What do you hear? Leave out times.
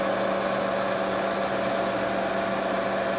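Metal lathe running at a steady speed with a constant mechanical hum while the tool cuts a thread relief groove in the spinning workpiece.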